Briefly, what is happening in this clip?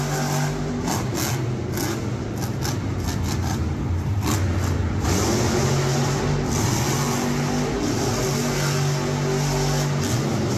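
Monster truck's supercharged V8 engine revving hard, over and over.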